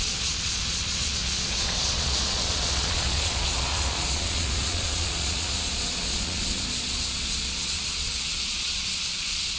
Dēnghuī Boulevard, Danshui District, New Taipei City - Cicadas
New Taipei City, Taiwan, 11 July, 05:03